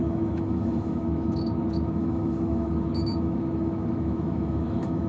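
Steady electrical hum of repair-bench equipment, with a few faint, brief high-pitched chirps about one and a half and two and a half seconds in.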